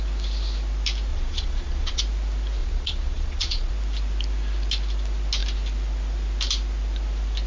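Computer keyboard keys pressed in short groups, separate sharp clicks about every half second to second, sometimes two close together, as the same shortcut is entered over and over. A steady low hum runs underneath.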